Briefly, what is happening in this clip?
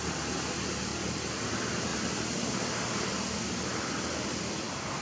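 Steady rushing background noise with a low rumble underneath, unchanging throughout.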